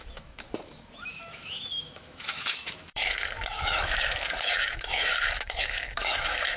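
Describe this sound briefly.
A few scattered clicks.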